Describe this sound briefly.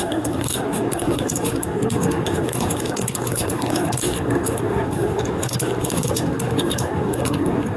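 Scattered, irregular clicks, taps and light scrapes of hard plastic as the hinged parts of 1990s McDonald's Changeables transforming toys are twisted, folded and snapped into place, over a faint steady background hiss.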